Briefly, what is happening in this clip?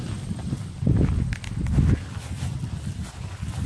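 Footsteps through grass and over stone, over a faint steady low hum.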